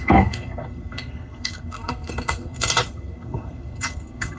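A wine glass set down on the table with one sharp knock about a third of a second in, then scattered wet mouth clicks and smacks of eating with the fingers.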